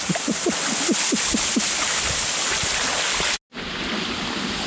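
A quick run of about nine short quacking notes, each dropping in pitch, over the first two seconds. After a brief dropout comes a steady hiss of wind in the reeds.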